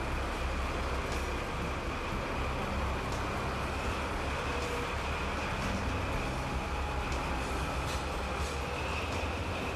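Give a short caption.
A pair of JR DD51 diesel-hydraulic locomotives running under power as they haul a train of sleeper coaches slowly past along a platform: a steady low engine drone with a steady high whine over it.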